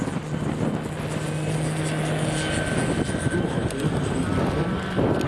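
Large electric-powered aerobatic RC plane (Slick 580 with a Kontronik KSG electric motor) taking off and climbing away. Its propeller runs at power with a steady hum, over wind rumbling on the microphone.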